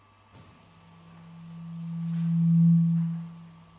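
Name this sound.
tone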